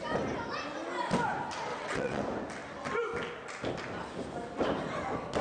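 Repeated heavy thuds of wrestlers' bodies striking the canvas of a wrestling ring, with shouting voices in between.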